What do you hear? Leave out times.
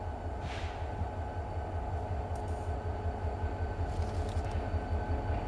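Passenger train approaching and crossing a bridge overhead.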